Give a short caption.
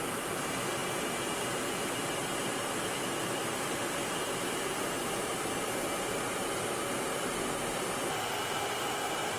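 Steady jet noise of an aircraft in flight.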